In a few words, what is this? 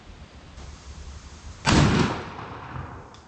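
shotgun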